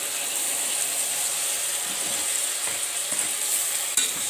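Chopped tomatoes sizzling as they hit hot oil and fried onions in an aluminium pressure cooker, with a steel spatula scraping and knocking against the pot and one sharp click near the end.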